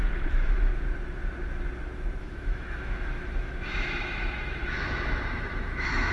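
A person breathing close to the microphone, with three long breaths of about a second each in the second half, over a steady low hum.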